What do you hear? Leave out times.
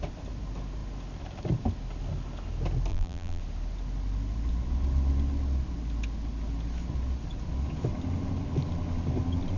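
Car heard from inside the cabin while driving on a snow-covered road: a steady low engine and road rumble, with a few short knocks from bumps.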